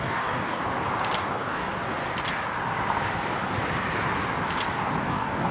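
Steady, distant rumble of an approaching diesel-hauled intermodal freight train led by Union Pacific 1989, an EMD SD70ACe locomotive.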